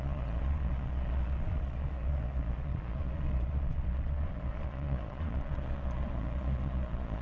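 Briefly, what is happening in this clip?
Wind buffeting the microphone of a mountain bike rider's action camera at about 35 km/h, mixed with steady tyre rumble on the road surface; a constant, low-heavy rushing noise.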